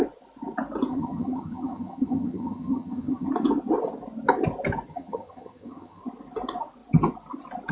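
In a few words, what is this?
computer mouse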